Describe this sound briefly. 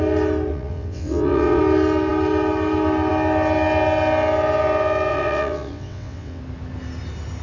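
Diesel freight locomotive's air horn sounding the grade-crossing signal, long, long, short, long, over the steady low rumble of the engine as the train approaches. After the last blast the locomotive rumbles past, with the sound of its wheels on the rails.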